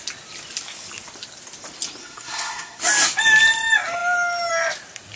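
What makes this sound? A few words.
rooster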